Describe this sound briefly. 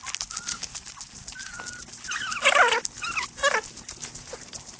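Mostly near silence, broken by two short wavering animal calls.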